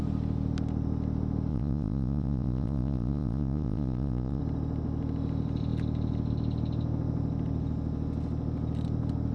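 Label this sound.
boat engine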